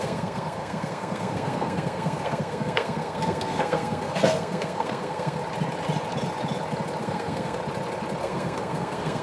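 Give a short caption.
Engine of a vintage cable-operated crawler face shovel running steadily as the machine slews and digs sand, with a steady whine over it and a few sharp clanks.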